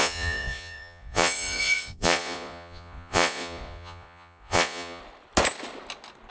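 Staccato XC 9mm pistol firing about eight shots of 115-grain ammunition at an unhurried pace, roughly one a second, with steel swinger targets ringing after some of the hits.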